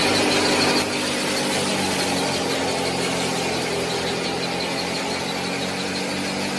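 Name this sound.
small motor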